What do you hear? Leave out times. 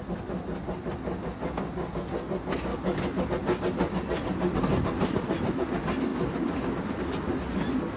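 Small ride-on garden-railway steam locomotive and its train running along the track: a steady, rhythmic beat with the clickety-clack of wheels over the rails. It grows louder.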